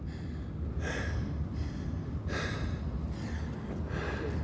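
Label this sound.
breathing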